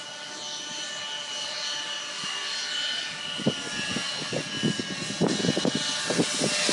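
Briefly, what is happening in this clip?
Stingray collective-pitch 3D quadcopter flying.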